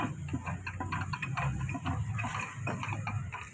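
Irregular small metallic clicks and taps from the steel gears on the shaft inside the open Sonalika 750 tractor gearbox case as they are handled by hand.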